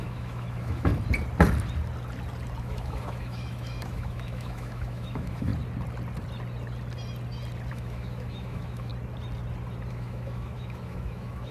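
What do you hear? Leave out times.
Water lapping and trickling over a steady low rumble as a pedal-drive kayak moves past.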